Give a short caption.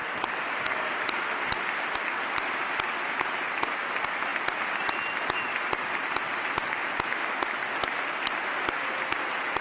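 Large crowd applauding steadily: dense, loud clapping from many hands, unbroken throughout.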